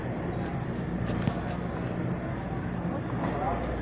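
Steady low hum of a supermarket freezer aisle, with the store's background noise and faint voices, and a few light clicks a little over a second in.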